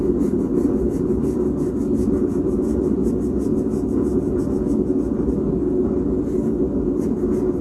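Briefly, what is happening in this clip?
Pencil drawing on paper.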